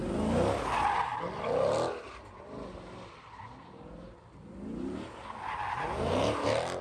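Muscle car doing a donut burnout: the engine revs up and falls back in repeated surges, with the tyres screeching as they spin. The revs peak about half a second in and again near the end.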